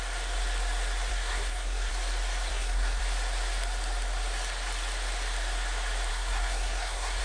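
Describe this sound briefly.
Quadcopter's electric motors and propellers whining steadily, heard from the camera on board, over a deep wind rumble on the microphone.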